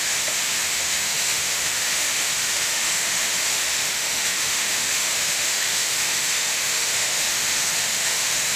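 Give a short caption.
Heavy torrential rain pouring down in a loud, steady hiss.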